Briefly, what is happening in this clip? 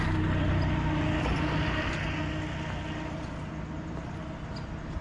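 A motor vehicle going by close to the microphone.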